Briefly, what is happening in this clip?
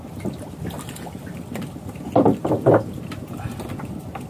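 Water lapping steadily at a small wooden boat.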